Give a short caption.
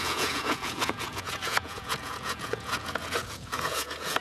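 Soft-bristled detailing brush scrubbing the hard plastic of a car's centre console tray and cupholder in quick back-and-forth strokes, a dense scratchy brushing.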